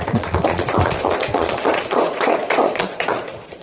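A small audience applauding, a quick irregular patter of separate hand claps that thins out and fades away near the end.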